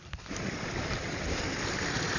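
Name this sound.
stream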